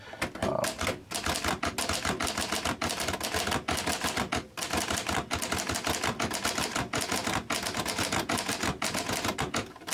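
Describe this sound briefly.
1962 Hermes 3000 manual portable typewriter being typed on: a fast, steady run of clacking keystrokes as the type bars strike the paper.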